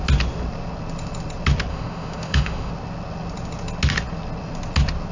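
Keys pressed one at a time on a computer keyboard: sharp single clicks roughly a second apart, two of them close together about three and a half seconds in, over a faint steady low hum.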